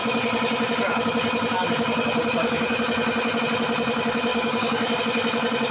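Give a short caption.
A small engine idling steadily with an even, rapid beat.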